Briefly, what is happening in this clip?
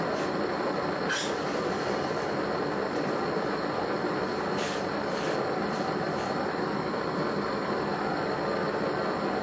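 Bernz-O-Matic JT539T swirl-flame propane brazing torch burning steadily into a small melting furnace: a continuous rushing flame noise at full heat.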